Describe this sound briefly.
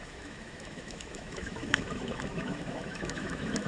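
Underwater sound of scuba regulator breathing.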